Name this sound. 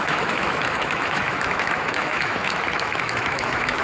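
applause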